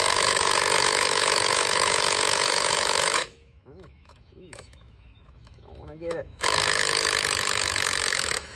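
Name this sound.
impact driver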